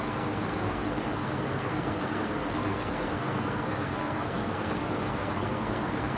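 Crayon rubbing on paper as a drawing is coloured in, faint and steady, over a steady low hum.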